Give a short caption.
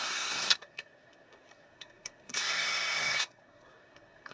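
Electric screwdriver backing out five screws from an e-bike battery case.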